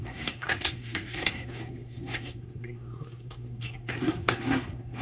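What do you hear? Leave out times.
Someone biting and chewing fresh Pringles Scorchin' barbecue potato crisps, a faint run of irregular crunches.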